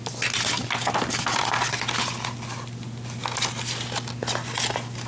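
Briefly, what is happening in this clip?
DVD cases being handled: plastic keep cases and card slipcovers rustling and clicking in irregular bursts.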